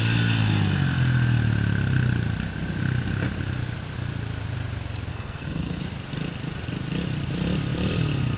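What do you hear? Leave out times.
Small dirt bike engines running and revving, their pitch rising and falling as the riders work the throttle.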